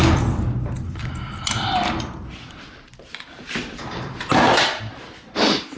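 A cordless ratchet with a 9/16 socket runs briefly, tightening the nut on a garage door extension-spring pulley, then dies away. Several sharp metal clanks follow as tools are handled, the loudest about two-thirds of the way through.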